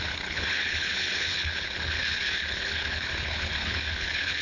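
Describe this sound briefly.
Go-kart engine running hard on track, heard from on board with rushing air noise over the camera.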